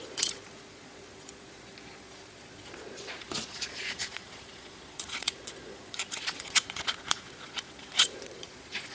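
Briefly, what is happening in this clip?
Small metal parts and a screwdriver clicking and scraping against the brass frame of a Colt 1851 Navy-style cap-and-ball revolver during disassembly, with rustling of nitrile-gloved hands. The sharp clicks come at irregular intervals over a faint steady hum.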